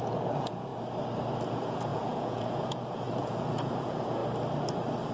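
Steady rumbling noise of an indoor shooting range's ventilation, with a few faint, short clicks over it.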